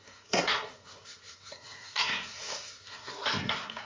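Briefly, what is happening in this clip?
Cooking utensils knocking and clattering while a roti is cooked on a flat iron tawa over a gas stove: a few sharp knocks with softer scraping and rattling between them.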